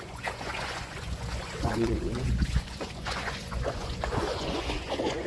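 Wading through shallow, muddy marsh water among dense cattails: water sloshing and swishing irregularly with each step, with leaves brushing past.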